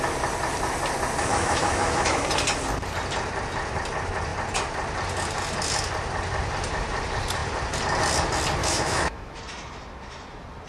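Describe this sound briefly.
Heavy machinery engines running, with scattered metallic knocks and clanks; the sound changes abruptly several times as the scene cuts.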